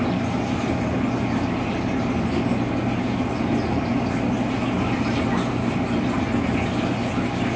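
Reef aquarium's water circulation: a steady low pump hum under a continuous rush and bubble of moving water.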